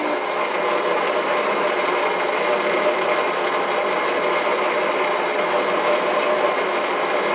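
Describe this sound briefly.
Metal lathe running and cutting steel, a steady machining noise whose tone shifts abruptly a few times.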